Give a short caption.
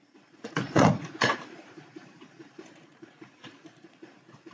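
Computer keyboard and mouse clicks while code is selected, copied and pasted.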